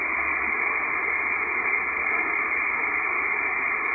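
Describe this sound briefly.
Malachite DSP SDR receiver on the 20 m band at 14099 kHz upper sideband, giving steady shortwave static through a narrow single-sideband filter that cuts off the high hiss.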